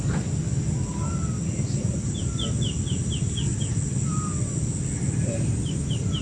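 Birds calling: a quick run of about seven short, falling notes, roughly four a second, midway through, and the run starting again near the end, with a few fainter scattered bird notes between. Under it a steady low rumble and a steady high hiss of open-air ambience.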